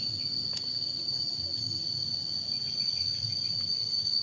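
A cricket trilling steadily on one high note. There is a faint click, like wires being handled, just under a second in.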